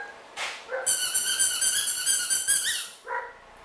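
A puppy gives short yips, and from about a second in there is a high, wavering squeal lasting some two seconds.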